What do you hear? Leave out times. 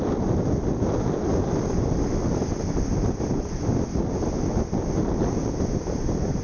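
Ocean waves washing ashore in a steady rush of surf, with wind buffeting the microphone.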